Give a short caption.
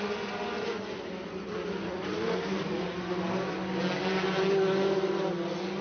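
Several dirt-track stock car engines racing around the oval, their pitch rising and falling as they go through the turns and down the straights.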